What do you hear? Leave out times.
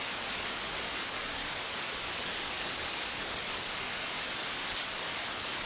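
Loud, steady static hiss from the empty audio channel of an analog FPV video feed recorded from the goggles.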